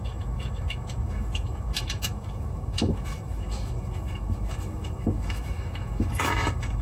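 Light, irregular clicks and taps of a Torx driver working the screws of the ABS module (EBCM) under the truck, with one sharper metallic click about six seconds in, over a steady low rumble.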